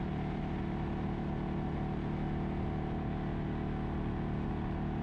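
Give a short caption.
ATV engine running steadily at close range.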